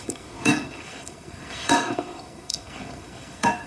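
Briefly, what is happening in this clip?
A metal spoon clinking against a ceramic bowl of bakso aci soup, several sharp ringing clinks as it scoops and stirs, with soft chewing between them.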